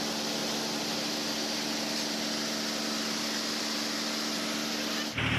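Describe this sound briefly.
Tractor-driven rice mill (huller and double-jet polisher) running with a steady mechanical drone.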